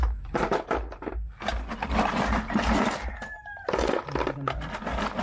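Hard snail shells rattling and grinding against each other in a plastic basin, in irregular clattering bursts with brief pauses.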